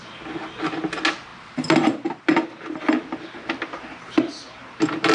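Plastic battery box being handled and set into a car trunk, with mounting hardware being put into it: irregular clicks and knocks, the loudest about two seconds in and again near the end.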